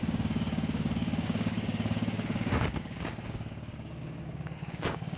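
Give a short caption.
A small engine running steadily.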